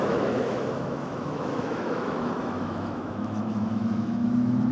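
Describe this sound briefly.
Road traffic: cars passing close by.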